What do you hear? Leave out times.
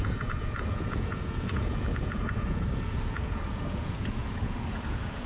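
Riding a bicycle: a steady rumble of wind on the microphone and tyres on the path.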